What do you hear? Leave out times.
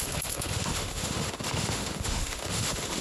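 A dog panting as it walks, with steady rhythmic footsteps.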